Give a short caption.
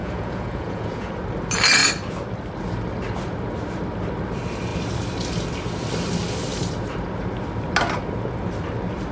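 Saucepan of vegetable stew simmering on an electric stove with a steady watery bubbling.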